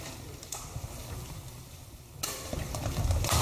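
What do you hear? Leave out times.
Badminton rackets striking a shuttlecock as a doubles rally starts.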